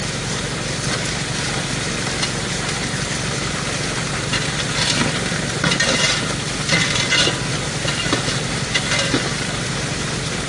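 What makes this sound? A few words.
shovel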